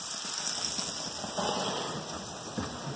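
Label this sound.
grill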